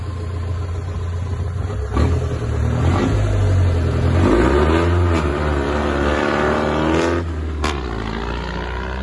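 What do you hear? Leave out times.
Converted GAZ-63 off-road truck with a Mercedes engine driving past, the engine revving up and easing off as it goes.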